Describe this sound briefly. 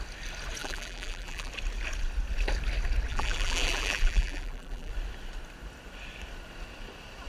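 Sea water sloshing and splashing around a camera held at the surface, with a low rumble of moving water.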